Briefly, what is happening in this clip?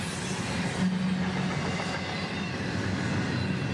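Double-stack container train's well cars rolling past on a curve: a steady loud rumble of steel wheels on rail, with a faint high squeal from the wheels in the curve.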